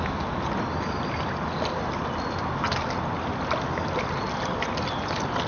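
Lake water lapping as a steady wash of noise, with a few faint scattered clicks.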